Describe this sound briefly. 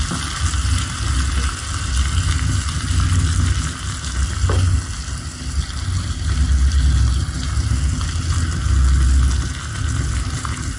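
Water hissing and sizzling as it heats toward the boil in a stainless steel mug over a soda-can alcohol stove, with a low uneven rumble underneath.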